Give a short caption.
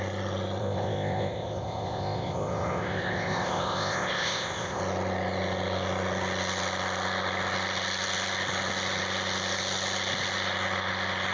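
Tracked tractor's diesel engine running steadily under load, pulling a Horsch Joker RT25 high-speed compact disc through the soil at about 9 mph. The sound grows gradually louder as the rig comes up close.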